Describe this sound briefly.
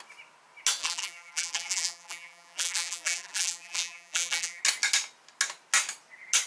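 Hand socket ratchet clicking in quick runs with short pauses, as the bolts of a Toyota 2AZ-FE engine's balance shaft housing are run down and tightened.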